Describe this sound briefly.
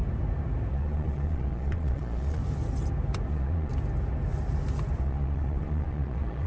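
Steady low rumble of a car driving along a paved road, engine and tyre noise heard from inside the cabin.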